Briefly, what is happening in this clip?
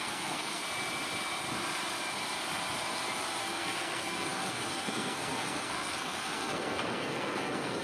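John Deere 6250R tractor's six-cylinder diesel engine running under load as it pulls a seven-furrow plough through the soil, growing steadily louder as it approaches.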